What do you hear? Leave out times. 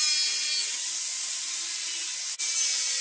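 Angle grinder with a thin cut-off disc cutting through a steel table saw blade: a steady motor whine with the disc grinding on the metal.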